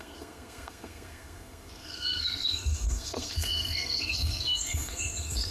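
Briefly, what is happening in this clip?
Forest birds chirping and calling, with busy runs of quick high twitters and trills that come and go, over scattered low thumps.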